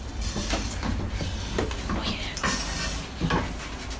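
Wooden spatula scraping and knocking against a non-stick frying pan as melting butter is spread around it: a few separate scrapes, with the loudest knock about three and a half seconds in.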